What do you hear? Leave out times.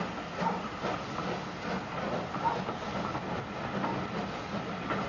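Two Southern Railway steam locomotives, U class No. 1638 and S15 class No. 847, double-heading a train away from a standstill.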